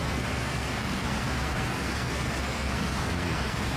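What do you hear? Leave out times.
Steady rushing noise of wind on an action camera's microphone, with no distinct events.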